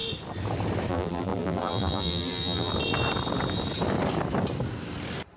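Riding a scooter through town traffic: wind buffeting the microphone over engine and road noise, with a short horn beep right at the start. About 5.2 seconds in it cuts off abruptly to the quiet of a room.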